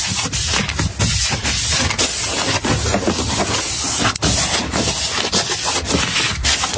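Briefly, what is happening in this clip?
Packs and boxes of facial tissue rustling and crinkling as they are handled and stacked on a shelf, with many small knocks as they are set down.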